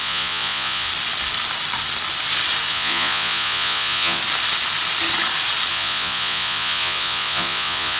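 Steamed cluster beans sizzling steadily in hot oil in a kadai as a steel spatula stirs them, with a few faint scrapes; the water left in the steamed pieces is being fried off. The sizzle stops abruptly near the end.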